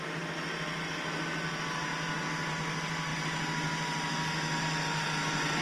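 Engine of a tracked Kubota RTV utility vehicle running under load as it tows an ice shack uphill through snow: a steady engine hum under a noise haze, growing gradually louder as it comes nearer.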